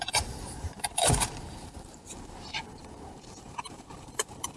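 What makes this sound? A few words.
tape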